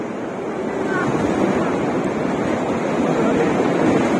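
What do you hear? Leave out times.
Black Sea surf washing ashore.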